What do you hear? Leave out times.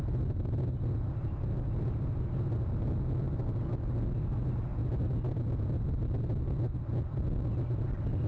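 Steady low rumble of outdoor background noise, even throughout, with no distinct calls or knocks.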